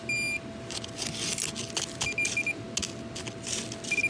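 Handheld metal-detecting pinpointer giving short high beeps as it is probed through dry soil and leaf litter, with scraping and crackling of the probe in the dirt. One beep comes about a third of a second in, a quick run of beeps follows around two and a half seconds, and another comes near the end.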